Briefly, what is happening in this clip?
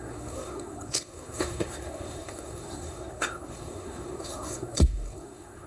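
Wood campfire crackling.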